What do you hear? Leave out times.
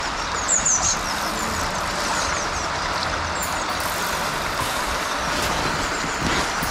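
Steady rush of a broad river flowing.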